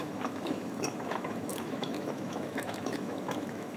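Chewing of a big mouthful of soft rumali roti flatbread, with wet mouth sounds and scattered small clicks.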